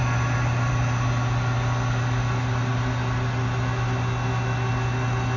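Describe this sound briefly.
Hyundai Hit-160M CNC lathe running.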